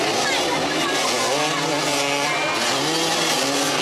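Several motoball motorcycles revving at once, their engine notes rising and falling in overlapping glides.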